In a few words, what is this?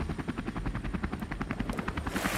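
motor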